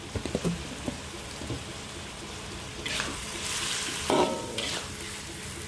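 Metal spatula stirring salted fish and chillies in a wok over a steady sizzle of frying, scraping through the food. The spatula clanks on the wok twice with a short ring, once past halfway and again near the end.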